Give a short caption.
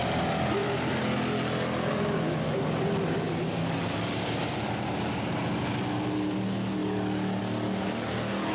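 Several dirt-track race car engines running laps at once, their pitch rising and falling as the cars accelerate and ease off around the oval.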